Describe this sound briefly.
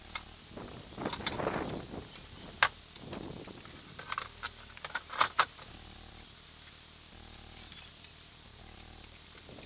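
Scattered metal clinks and knocks of hand tools on the bolts as the mushroom nuts holding the passenger seat base are tightened down.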